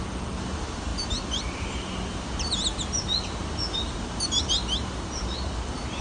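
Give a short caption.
Small birds chirping.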